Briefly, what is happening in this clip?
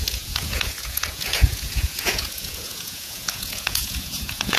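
Bacon and eggs frying in a pan over a small wood campfire, with scattered sharp crackles and pops over a faint sizzle.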